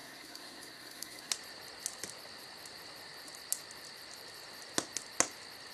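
Campfire crackling, with a handful of sharp pops scattered through, over a steady chirring of crickets.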